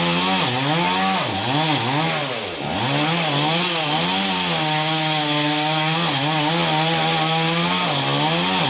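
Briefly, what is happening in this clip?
Two-stroke chainsaw cutting into a coconut palm.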